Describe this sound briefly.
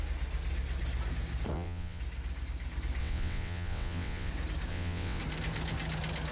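2015 Ford F-250's 6.2-litre gasoline V8 running rough with a rapid knocking and swishing sound: it is misfiring on several cylinders, and the mechanic suspects a dropped intake valve.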